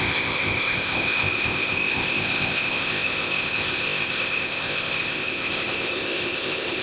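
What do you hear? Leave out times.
Cummins QSM11 inline-six diesel engine running on a test stand, with a steady high whine over the engine note.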